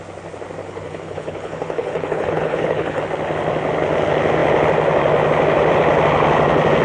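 Low-flying Bell 47-type helicopters approaching, the rapid chop of their rotors over a steady engine drone growing steadily louder as they close in.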